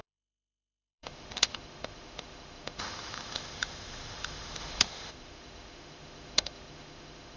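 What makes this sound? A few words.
clicks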